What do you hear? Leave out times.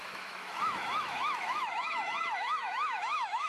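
Fire engine sirens as the trucks approach and pass.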